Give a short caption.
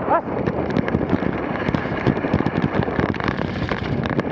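Dog sled running fast over a packed snow trail: a steady scraping rumble from the runners, with frequent sharp clicks and knocks as the sled jolts, and wind on the microphone.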